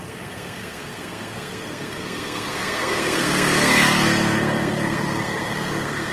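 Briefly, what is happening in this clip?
A motor vehicle passing by.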